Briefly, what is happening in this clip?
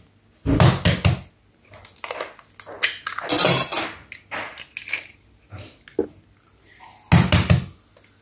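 Eggs being cracked on a stainless steel mixing bowl and dropped in, with knocks and clinks of the metal bowl and wire whisk: a series of separate sharp knocks and short clattering bursts at irregular intervals.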